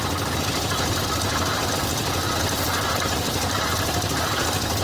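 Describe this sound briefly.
Skid-mounted multi-cylinder engine driving a piling rig's winch, running steadily with a rapid, even beat.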